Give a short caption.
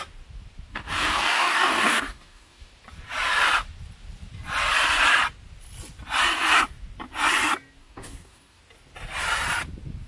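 A metal-bladed scraper drawn again and again across a rough-sawn red oak board, clearing sawdust off the fresh cut: about a dozen rasping strokes at uneven spacing.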